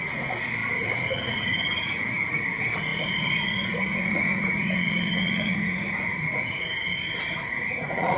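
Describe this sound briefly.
A night-time animal chorus.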